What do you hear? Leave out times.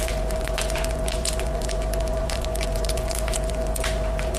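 Crust of a loaf of bread crackling with sharp, irregular little clicks, a few at a time, as the bread 'sings' while it cools after baking. A steady low hum runs underneath.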